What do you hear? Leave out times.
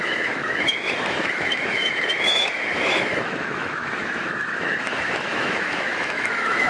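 Wind rushing over a camera on a hang glider in flight.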